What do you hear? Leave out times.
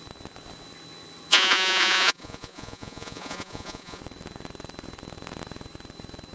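Light single-engine piston airplane in the climb: engine and airflow noise picked up in the cockpit, an uneven crackly rumble.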